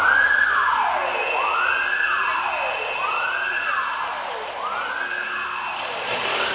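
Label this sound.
police siren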